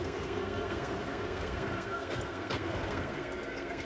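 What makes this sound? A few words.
water flow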